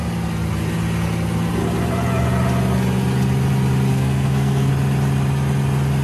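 Jeep Cherokee's engine revved up and held at steady high revs as it pulls under load, being winched up a rock ledge with its tyres spinning.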